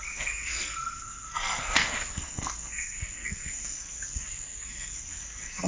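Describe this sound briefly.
Steady high-pitched drone of forest insects.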